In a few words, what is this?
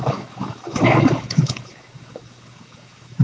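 voice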